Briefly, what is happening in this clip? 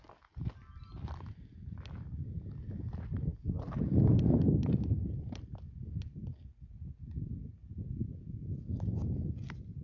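Footsteps crunching on loose gravel and stones while walking, with a heavy low rumble of noise on the microphone swelling and fading.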